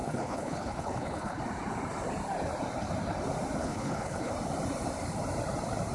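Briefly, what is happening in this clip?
Steady rushing of a large waterfall in flood, brown water pouring over rock ledges into a churning pool.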